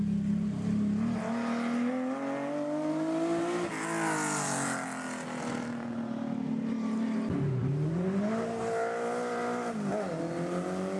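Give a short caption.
Historic racing cars climbing a hill one after another under full throttle. Each engine revs up and the pitch drops back at every upshift, over and over, with cars passing close by.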